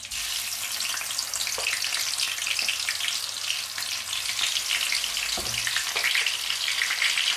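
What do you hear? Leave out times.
Tofu frying in hot oil in a wok.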